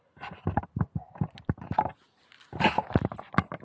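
Close-up handling noise: fingers tapping, knocking and rubbing on the camera and the RC car's plastic parts. It comes as an irregular run of sharp clicks and taps with short gaps between them.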